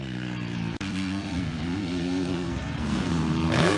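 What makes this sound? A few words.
dirt bike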